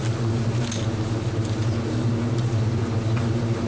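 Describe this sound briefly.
A steady low mechanical hum, like an engine running at idle, with a few light clicks and taps over it.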